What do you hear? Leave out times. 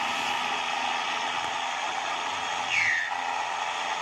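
Tractor engine and drivetrain running steadily at road speed, heard from on board, with a steady high whine held over the engine.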